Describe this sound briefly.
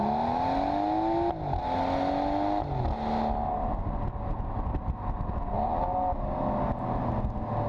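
BMW 640i (F12) turbocharged straight-six through an M Performance exhaust, accelerating hard with its pitch climbing and dropping back at each upshift.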